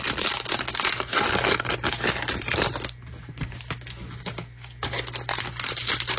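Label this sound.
card pack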